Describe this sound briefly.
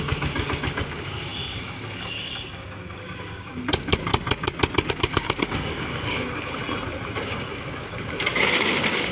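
Eicher 242 tractor's single-cylinder diesel engine running with a rapid, even thumping, its speed rising and falling as the front loader scoops and lifts crushed stone.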